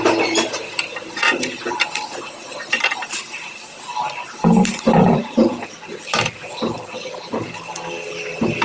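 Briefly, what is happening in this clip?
Plastic parts frames from a robot kit being handled: scattered light clicks and clatters of hard plastic.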